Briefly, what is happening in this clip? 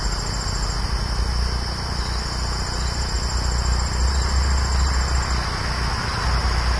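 Evening insect chorus: crickets giving a steady high-pitched buzz.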